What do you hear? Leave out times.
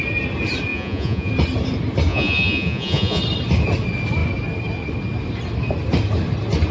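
Indian Railways passenger coaches rolling past close by: a steady rumble with repeated clicking of the wheels over the rail joints.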